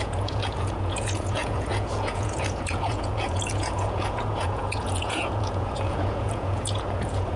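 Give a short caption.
Close-miked chewing of a rice meal eaten by hand, with scattered soft crunches and wet mouth clicks. A steady low hum runs underneath.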